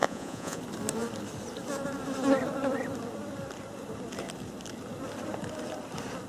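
A flying insect buzzing close by, strongest about two to three seconds in. Faint clicks and rustles from hands handling a freshly caught crucian carp come now and then, several near the end.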